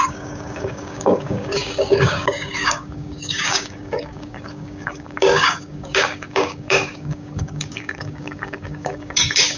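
Steel ladle stirring a thick lentil-and-vegetable stew in an aluminium pressure cooker pot, with irregular clinks and scrapes of metal on metal.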